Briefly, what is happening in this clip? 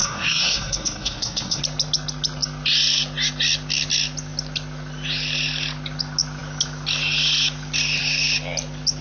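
Wild birds calling: many short, high chirps and rapid trills in quick succession, over a steady low hum.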